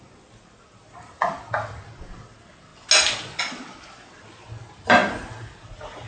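Metal kitchenware clattering: a few light knocks, then several sharper clanks that ring briefly, the loudest about halfway through.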